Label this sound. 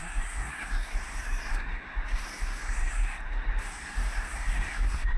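spray can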